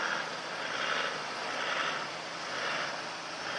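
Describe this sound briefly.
Toyota Land Cruiser 100 straining to climb out of a waterlogged ditch, its engine running under load and its wheels churning mud and water as traction slips.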